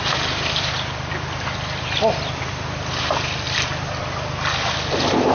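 Waterside ambience: a low steady hum with faint sloshing of water and a few small scattered knocks.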